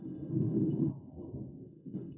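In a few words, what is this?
rumble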